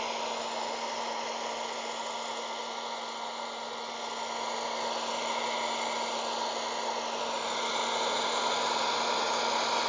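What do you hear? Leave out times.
Hot-air popcorn popper used as a coffee roaster.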